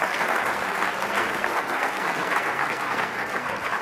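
An audience applauding: many hands clapping together at a steady level.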